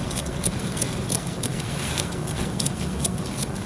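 Grooming shears snipping through a puppy's coat: faint, quick metallic snips, roughly two to three a second, irregularly spaced.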